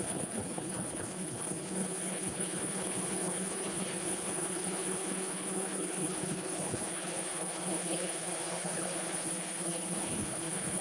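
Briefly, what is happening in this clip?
DJI S1000 octocopter's eight motors and propellers running in flight.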